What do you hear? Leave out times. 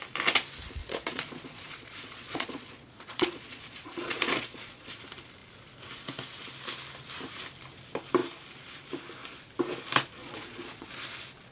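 Bubble wrap crinkling and rustling in irregular crackly bursts as it is handled and slit open with a knife.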